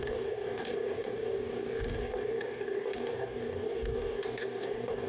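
KitchenAid stand mixer's motor running steadily on low speed, a constant hum, beating eggs in its stainless steel bowl. Scattered light ticks come through as sugar is poured in gradually.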